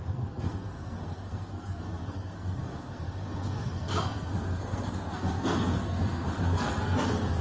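Train moving at a railway station: a steady low rumble that grows slightly louder, with three sharp knocks in the second half.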